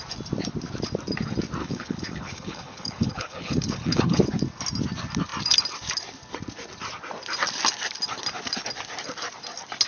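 A boxer and a Norwegian Elkhound/Keeshond puppy play-wrestling: short play growls, whimpers and panting in quick bursts, loudest about three and a half to four and a half seconds in, with scuffling on grass.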